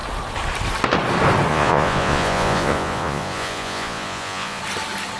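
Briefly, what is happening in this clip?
Aerial firework shells bursting.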